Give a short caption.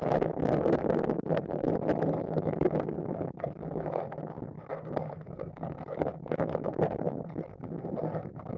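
Hurricane eyewall winds, over 150 mph, blasting across a storm-surge camera probe's microphone: loud, unbroken wind noise, with constant sharp ticks and knocks of rain, spray and debris striking the housing.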